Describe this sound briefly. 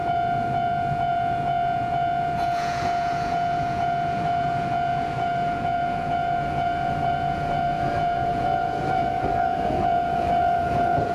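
Sotetsu 9000 series electric train pulling out of a station.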